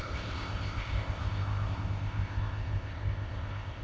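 Twin-engine jet airliner at high power on its runway roll: a steady, loud jet roar with a heavy low rumble, its higher hiss fading slowly as the aircraft moves away.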